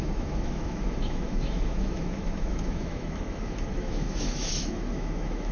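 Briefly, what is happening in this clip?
A car driving slowly, heard from inside its cabin: a steady low engine and road rumble.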